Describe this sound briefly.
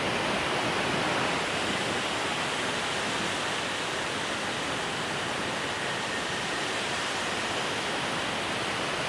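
Ocean surf breaking on a beach.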